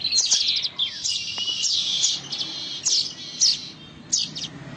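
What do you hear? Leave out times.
Manyar weaver bird singing: runs of rapid, dry chattering and sharp high chips broken by short silent pauses.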